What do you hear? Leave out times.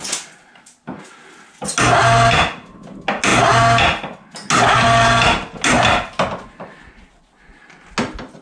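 Electric winch motor on a snowmobile storage lift, hoisting the lift arms.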